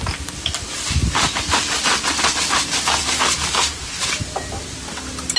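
Hand salt grinder twisted over a bowl of eggs: a quick, even run of grinding clicks lasting about three seconds, starting a little over half a second in, followed by a single sharp click near the end.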